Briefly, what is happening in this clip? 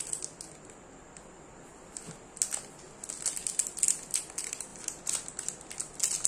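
Cellophane wrapper of an Alpenliebe hard candy crinkling and crackling as it is twisted open by hand.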